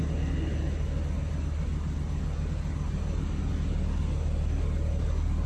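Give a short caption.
Steady low hum and drone of cable-making machinery running in a factory hall, growing gradually louder.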